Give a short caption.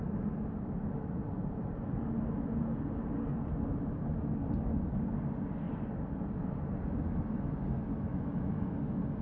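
Car driving along a road: steady engine and tyre noise with a low hum.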